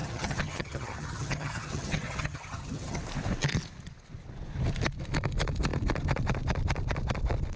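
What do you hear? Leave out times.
Creek water splashing and heavy rubbing and buffeting on a camera worn by a hunting dog as the dog is handled in the water.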